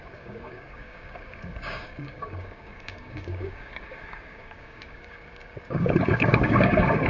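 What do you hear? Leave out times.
Scuba diver breathing through a regulator underwater.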